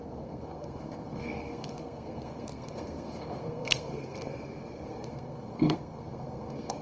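Boiled snow crab leg shells cracking as they are snapped apart by hand: two sharp snaps about two seconds apart, the first the louder, and a fainter one near the end.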